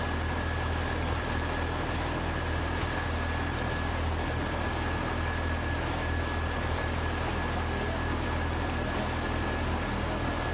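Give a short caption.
Steady, loud drone of an engine running at a constant pace.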